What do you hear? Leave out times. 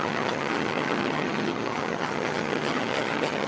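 Double-stack intermodal container train rolling past close by: the steady rolling rumble and clatter of freight-car wheels on the rails.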